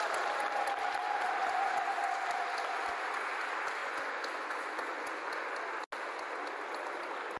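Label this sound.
applause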